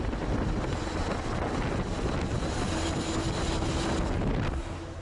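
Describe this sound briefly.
Wind rushing over the microphone held out of a KamAZ truck's open side window while driving, mixed with engine and road noise.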